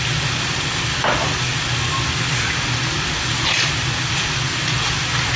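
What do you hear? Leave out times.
Bean sprouts and pork sizzling steadily in a frying pan, with a few light clicks and knocks.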